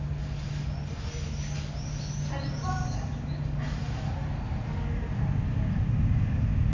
Berlin Bürknerstr., backyard window - evening ambience
world listening day, sounds lost and found: this place is already a personal sonic archive...
(SD702, MKH8020)
Berlin, Germany, 18 July 2016, ~22:00